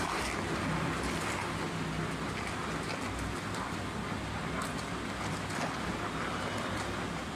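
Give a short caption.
W-series crusher running, its rotor shredding paper sacks fed into the hopper. A steady motor hum sits under a dense churning noise.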